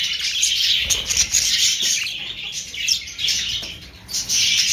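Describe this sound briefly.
A flock of caged budgerigars chattering and chirping continuously, with the chatter swelling louder at several points.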